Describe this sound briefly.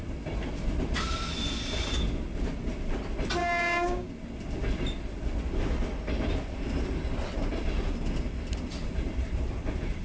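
ED4M electric multiple unit running along the track, heard from inside its cab: a steady low rumble of the running gear.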